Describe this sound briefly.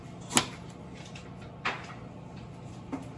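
A metal teaspoon clinking against a glass mug several times as sweetener is stirred in, at irregular intervals.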